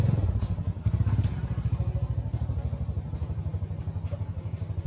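A small engine running at idle with a fast, even, low throb, easing slightly about half a second in, with a couple of faint clicks in the first two seconds.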